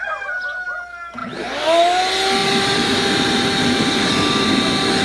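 A rooster crows once. About a second in, a shop vac used as a blower starts up, its motor whine rising and settling to a steady pitch, and air forced through a perforated PVC manifold bubbles hard through the water in a plastic barrel.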